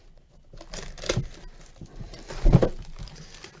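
Clear plastic shrink-wrap being torn and crinkled off a trading-card box, in short rustling bursts about a second in and again near three seconds, the later burst with a dull knock.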